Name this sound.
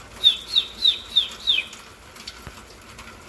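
songbird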